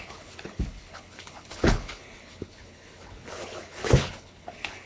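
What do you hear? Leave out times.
Handling noise from a pair of EVS TP199 knee guards being picked up and turned over: about five dull knocks spread out, with light rustling between them.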